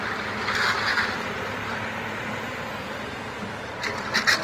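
Kobelco SK200 hydraulic excavator's diesel engine running steadily. Near the end comes a quick series of clattering knocks as its steel bucket digs into broken concrete rubble.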